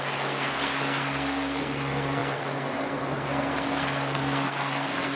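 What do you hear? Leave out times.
Ocean surf and wind: a steady rushing wash of waves. Under it runs a low steady droning tone that breaks off briefly a few times.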